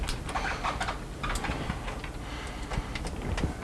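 Scattered light clicks and taps of screws and a screwdriver being handled against the refrigerator's plastic back panel and liner, with no power tool running.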